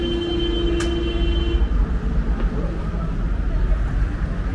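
A vehicle horn held on one steady note that cuts off about two seconds in, over the low rumble of street traffic.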